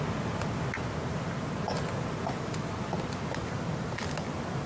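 Metal kitchen tongs clicking and tapping lightly against a stainless steel bowl while a piece of fish is turned in a flour dredge: a scatter of short sharp ticks, about eight in five seconds at uneven spacing.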